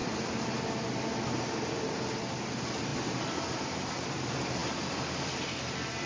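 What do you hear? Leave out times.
Industrial wood chipper running together with a wheel loader's engine while branches are fed in by grapple: a loud, steady machinery noise that does not let up.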